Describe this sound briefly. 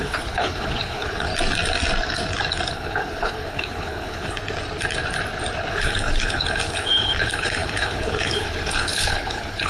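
Bicycle being ridden: a steady rolling rumble of the tyres with many short clicks and rattles from the bike's mechanism and bumps in the path.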